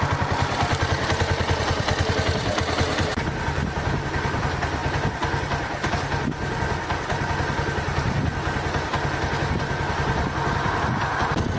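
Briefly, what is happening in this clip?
Suzuki GN250's air-cooled single-cylinder four-stroke engine idling steadily.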